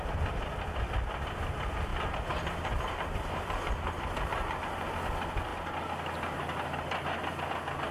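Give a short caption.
Liugong B160C crawler bulldozer's diesel engine running under load with its steel tracks clanking and rattling as it pushes sand with the blade. The sound is steady throughout.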